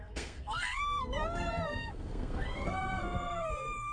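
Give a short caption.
Two riders screaming as a slingshot ride catapults them skyward.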